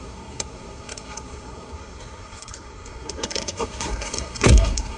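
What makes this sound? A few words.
car door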